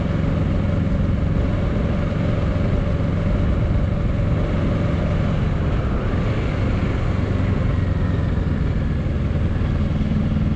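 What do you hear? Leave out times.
2022 Kawasaki Z650's 649 cc parallel-twin engine running steadily, with small rises and falls in pitch.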